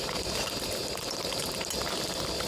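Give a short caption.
Thick crab curry bubbling in a metal pan on a portable gas burner, stirred with a ladle. Scattered sharp pops and clicks stand out over a steady simmering hiss.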